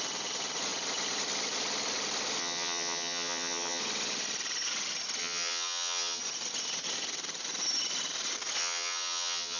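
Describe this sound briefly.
Electric demolition hammer chiselling into a concrete floor, running as continuous rapid hammering with a steady high whine.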